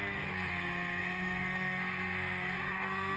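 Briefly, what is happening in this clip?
Snowmobile engine running under throttle.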